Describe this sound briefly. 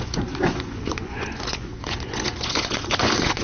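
Foil wrapper of a trading-card pack crinkling and tearing as it is opened by hand.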